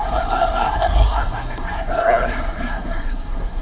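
Several raised voices on and beside an open football field calling out and shouting to one another as the teams line up for a play, with a couple of longer drawn-out calls overlapping.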